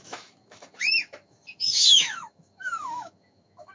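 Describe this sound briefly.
An animal's cries: about four short, high calls that fall in pitch.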